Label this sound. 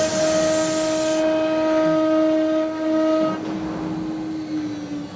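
CNC router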